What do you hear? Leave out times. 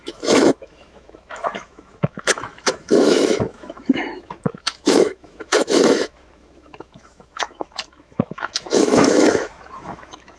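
Close-miked eating of spicy glass noodles: many short wet chewing and lip-smacking clicks, with several longer slurps of noodles and broth a few times through.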